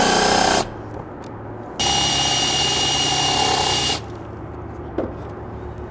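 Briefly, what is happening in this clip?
Power drill driving the skylight dome's fastening screws through plastic spacers into the metal flashing.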